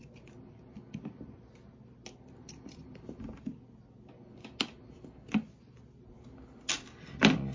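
Small plastic clicks and taps from handling a GoPro Hero 11 Black action camera while a memory card is pushed into it, with two louder knocks near the end.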